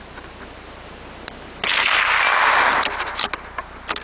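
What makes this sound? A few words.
rifle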